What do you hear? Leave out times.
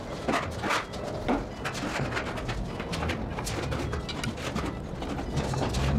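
Steel plastering trowel scraping and clicking against a chipboard panel as it spreads thick decorative plaster, in short irregular strokes.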